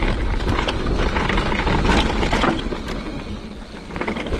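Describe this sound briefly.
Mountain bike descending a dirt trail: tyres rumbling over packed dirt and roots, with rapid clicks and rattles from the bike over bumps, and wind buffeting the microphone.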